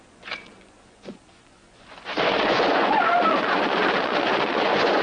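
Movie shootout sound: after a couple of faint clicks, a dense, continuous burst of rapid gunfire, submachine-gun fire among it, starts suddenly about two and a half seconds in and keeps going.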